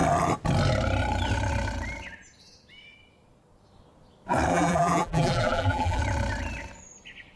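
Tiger roaring twice, each roar about two and a half seconds long, with birds chirping faintly in the gap and after.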